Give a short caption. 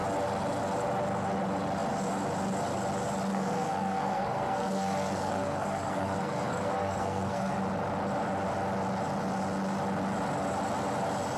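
Military helicopter running on the ground, its engines and rotor giving a loud, steady hum and whine that holds one pitch throughout.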